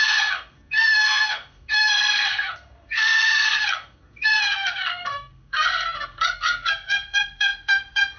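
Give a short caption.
Moluccan cockatoo calling loudly over and over.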